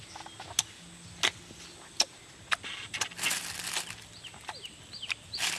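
Thin plastic bag crinkling in two spells, about three and a half and five and a half seconds in, as a hand rummages among rambutans inside it. Before that, a few sharp clicks.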